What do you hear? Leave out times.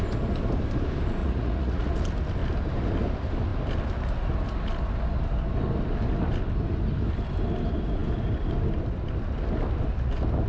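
Wind buffeting the microphone of a camera on a moving bicycle: a loud, steady, unevenly flickering low rumble, with a few faint clicks scattered through it.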